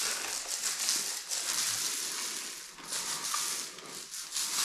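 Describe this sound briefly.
Paint roller spreading a thick coat of gypsum skim compound over a wall: a rolling hiss in long repeated strokes, with a few short breaks.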